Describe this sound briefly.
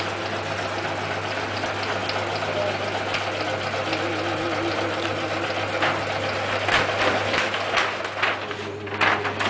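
Long-arm industrial zigzag sail-making sewing machine stitching sailcloth, its needle running at a steady rapid rate over a constant motor hum.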